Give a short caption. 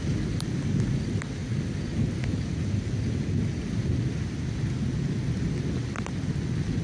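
Thunderstorm: rain falling steadily under a low, rolling rumble of thunder, with a few sharp ticks here and there.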